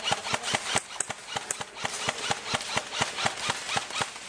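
Airsoft guns firing: a rapid, irregular run of sharp clacking shots, several a second.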